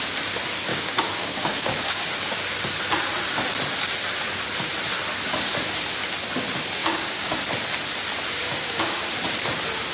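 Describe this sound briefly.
Automatic vial-tray cartoning machine running: a steady noisy hiss with a faint high tone, and a busy run of irregular clicks and knocks from its moving mechanism.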